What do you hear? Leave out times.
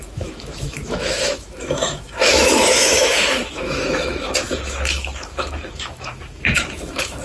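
Close-up food handling at a meal: curry and lentil soup poured from glass bowls onto a plate of rice and mixed in by hand, with wet squelching and the knock of glass dishes.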